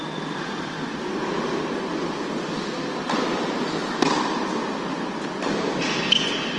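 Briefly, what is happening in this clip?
Tennis ball being hit back and forth on an indoor hard court: several sharp knocks of racquet strikes and bounces echoing in the hall.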